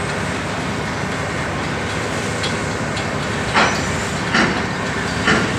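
Steady background noise with three sharp knocks a little under a second apart, starting about three and a half seconds in.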